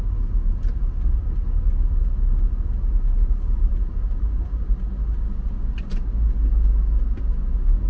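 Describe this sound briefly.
Car driving on the road.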